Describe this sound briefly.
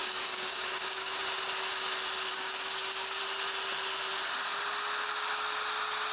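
Corded electric drill, used without hammer action, boring into a stucco wall.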